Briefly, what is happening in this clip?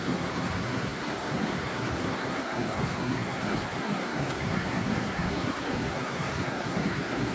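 Steady rush of a rocky stream running.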